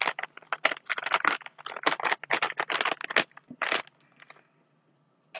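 Crinkly plastic snack bag of Herr's cheese curls rustling and crackling in quick bursts as it is pulled open, with one more loud rustle about three and a half seconds in as a hand reaches into it.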